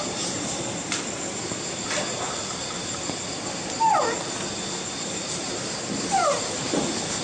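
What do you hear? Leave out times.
Baby macaque giving short, thin cries that each fall quickly in pitch, about seven of them spread through the stretch.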